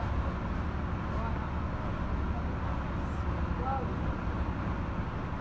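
A steady low rumble, like a running engine or road traffic, with faint chatter of voices over it.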